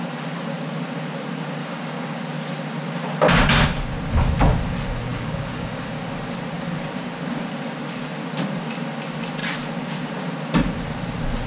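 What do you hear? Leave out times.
Wooden knocks and clatter as lumber boards are set down and shifted on sawhorses.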